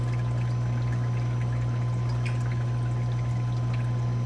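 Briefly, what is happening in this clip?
Water pouring and trickling steadily in a saltwater aquarium's refugium sump, over a steady low hum.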